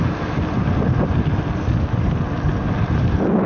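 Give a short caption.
Wind buffeting the microphone of a bicycle-mounted camera as a mountain bike rides fast along a bumpy dirt road, with the bike and tyres rattling over the surface.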